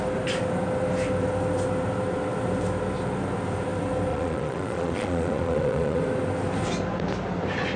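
Interior noise of a Metro-North M7 railcar heard from inside its restroom: a steady rumble with a constant hum and a few scattered light clicks and rattles.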